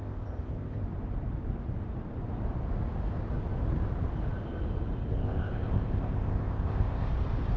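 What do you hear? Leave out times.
Steady city traffic noise heard from a moving car: a low rumble of tyres and engines that swells and eases as vehicles pass, with a few faint, short high-pitched tones.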